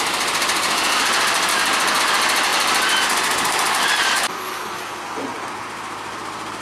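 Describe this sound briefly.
Rollback tow truck's engine and winch gear running hard with a loud, fast rattle while the crashed minibus is hauled up the tilted bed.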